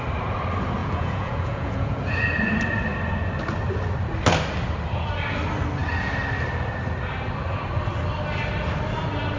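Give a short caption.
Loud indoor sports hall ambience.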